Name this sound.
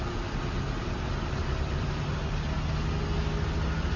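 bus engine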